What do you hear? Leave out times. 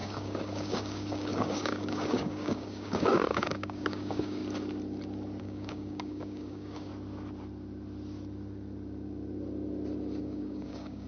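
Close rustling and crinkling of clothing and gear as a seated man shifts about.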